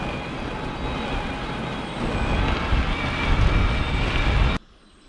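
Rushing noise of riding along on an e-bike, with wind on the microphone. It swells with a deep rumble about one and a half seconds in, then cuts off abruptly just under four and a half seconds in, leaving it much quieter.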